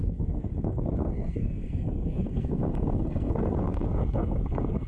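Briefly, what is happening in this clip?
Yamaha TTR50's small four-stroke single-cylinder engine running as the dirt bike is ridden over gravel, with a loud, rough noise.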